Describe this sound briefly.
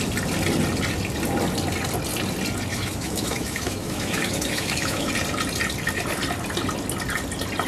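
Water poured from plastic bottles onto sand in two clear chambers, a steady splashing trickle.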